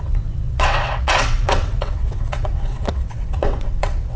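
Light, irregular metallic clicks and scrapes of a wing nut being turned by hand on a bolt of a metal sluice box, with two louder scraping rasps about a second in; the bolt spins with the nut instead of catching.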